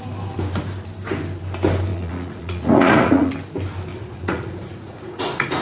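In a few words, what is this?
spatula in wok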